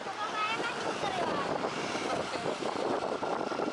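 Steady, loud rushing noise of jet airliner engines heard from beside the runway, with wind on the microphone. A few short chirps sound in the first two seconds.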